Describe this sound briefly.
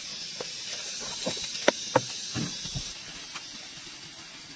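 Small plastic air pump being fitted to an air mattress's valve.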